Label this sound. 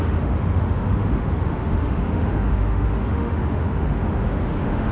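traffic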